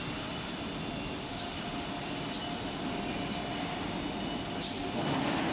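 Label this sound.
machinery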